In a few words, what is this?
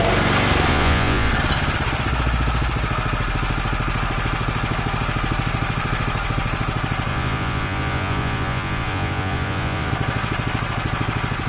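sawmill engine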